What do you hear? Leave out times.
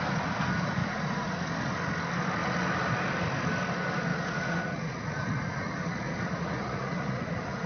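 McCormick MC105 tractor's diesel engine running steadily under load while pulling a rotary hay tedder through cut hay.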